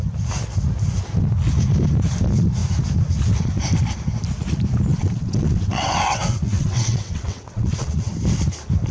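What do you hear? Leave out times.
Footsteps of a person walking over dry grass and a trail.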